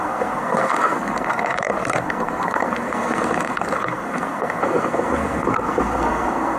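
Footsteps crunching and knocking on debris: irregular clicks and knocks, with a cluster about one and a half seconds in, over a steady rushing noise.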